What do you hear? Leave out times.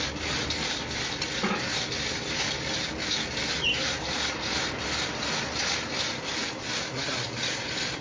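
Rapid, evenly repeated rasping strokes of a hand tool working metal.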